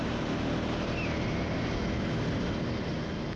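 Motorcycle riding at speed on a highway: a steady rush of wind over the microphone with the engine running low underneath, fading out near the end.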